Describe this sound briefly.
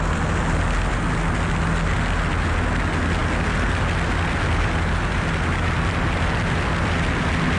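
Single-engine light aircraft's engine running, with a steady rush of wind on the wing-mounted camera as the plane rolls along the runway.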